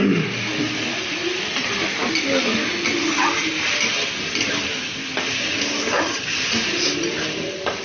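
Spice paste with potatoes and onions sizzling as it fries in a kadai, with a spatula scraping and clicking against the pan as it is stirred.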